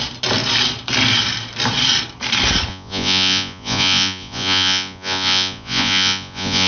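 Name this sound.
stirring corn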